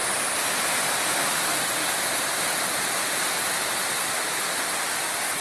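Ocean surf breaking on a rocky reef and washing over the rock shelf: a steady, even rush of waves.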